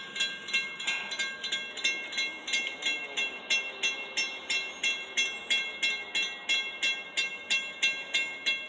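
Railroad grade-crossing warning bell ringing steadily at about two and a half strikes a second as the crossing gates come down for an approaching train, stopping near the end.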